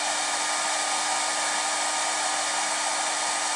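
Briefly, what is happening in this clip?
Handheld hair dryer blowing steadily.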